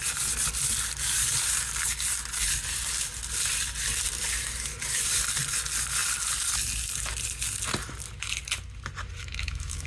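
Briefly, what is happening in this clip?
Sheet of thin artist tissue paper rustling and crinkling as it is handled and rubbed down flat by hand onto a gel printing plate, in swells of rustling with small clicks.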